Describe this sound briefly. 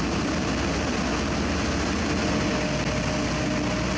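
Komatsu PC200 excavator's diesel engine running steadily under load as the machine tracks onto a self-loader truck's deck.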